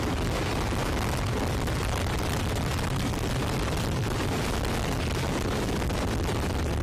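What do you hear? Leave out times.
A dense barrage of fireworks going off all at once, the explosions merging into one continuous roar so loud that it overloads the microphone.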